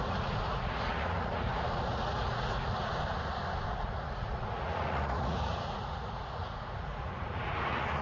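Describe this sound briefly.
Road traffic noise.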